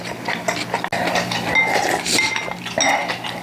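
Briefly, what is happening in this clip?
Metal chopsticks clicking and scraping against ceramic bowls, with bowls knocked down on the table, in many short, irregular clinks, some of them ringing briefly; slurps of soup come among them. A low steady hum runs underneath.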